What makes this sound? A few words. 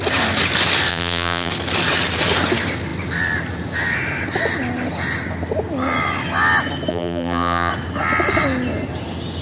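crow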